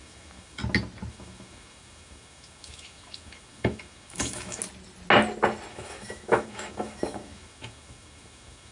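Water splashing and dripping inside a washing machine drum during a cleaning cycle, in short, uneven bursts, with scattered clicks and one sharp knock about five seconds in.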